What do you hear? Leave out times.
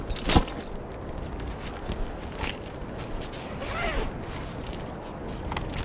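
Backpacks being handled and dropped onto gravel.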